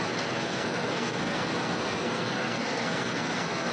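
Automatic cardboard V-grooving machine running, a steady even mechanical noise with no distinct knocks.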